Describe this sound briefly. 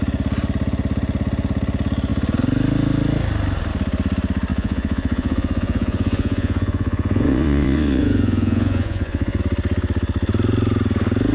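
Single-cylinder four-stroke engine of a KTM 450 EXC enduro motorcycle under way.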